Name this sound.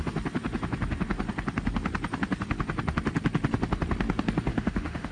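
helicopter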